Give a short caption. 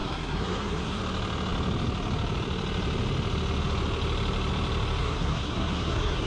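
Toro Groundsmaster 7210 zero-turn mower's diesel engine running steadily, heard from the operator's seat.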